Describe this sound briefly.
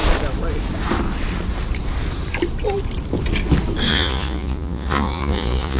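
Steady low wind rumble on the microphone, with scattered knocks and rustles as a large redfish and a measuring board are handled against a plastic kayak's deck.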